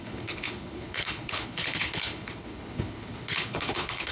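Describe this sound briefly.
Pen writing on a stack of paper: faint runs of short, quick scratches and taps of pen strokes.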